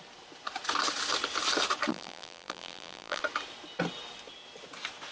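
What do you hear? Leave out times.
Clothes rustling and soft knocks and footsteps as clothes are handled and packed into a suitcase.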